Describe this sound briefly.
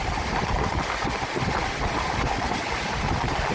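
Passenger train running along the track, heard from on board: a steady rumble with many quick clicks and clatters of the wheels over the rails.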